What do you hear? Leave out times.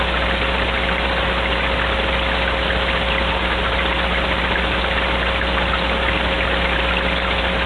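Steady hum and hiss with a constant mid-pitched whine, unchanging throughout: background noise picked up by a night-time wildlife camera's microphone, with no animal calls.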